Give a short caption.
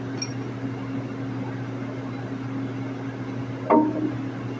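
Steady low machine hum in a machine shop.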